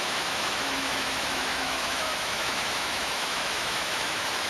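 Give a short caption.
Steady, loud rush of water from a flowboarding sheet-wave machine, its jets driving a thin sheet of water up the padded slope and throwing up spray.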